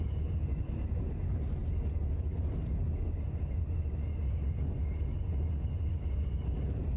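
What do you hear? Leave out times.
Coach bus cruising on the highway, heard from the cab: steady engine and road rumble with a steady high whine over it.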